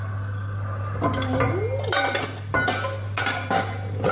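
Whole spices (fennel, cardamom, cinnamon and cloves) frying in hot oil in a stainless steel kadai, with several sharp metallic clinks from about a second in over a steady low hum.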